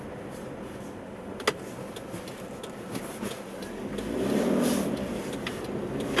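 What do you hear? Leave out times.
Car engine and road noise heard from inside the cabin.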